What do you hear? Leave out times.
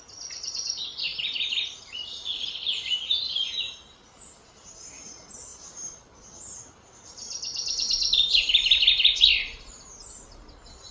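A bird singing.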